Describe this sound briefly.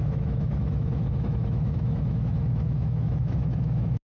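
Steady engine and road noise heard from inside a moving vehicle, a low hum with tyre rumble.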